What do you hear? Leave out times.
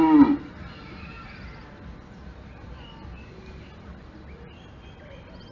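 Cows mooing.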